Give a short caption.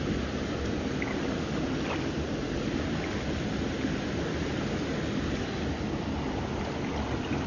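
Shallow stream water rushing steadily over stones and a low cascade, a constant full rush with no break.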